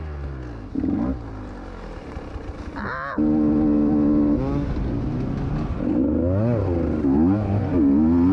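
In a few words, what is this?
dirt bike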